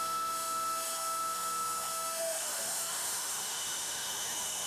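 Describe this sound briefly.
CNC router spindle milling a carbon fibre sheet: a loud, steady high whine over a hiss of cutting, with a few brief blips in the pitch.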